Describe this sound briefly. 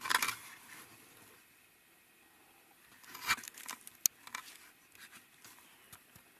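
A few short scrapes and rustles close to the microphone, from handling as the zoomed-in camera is moved.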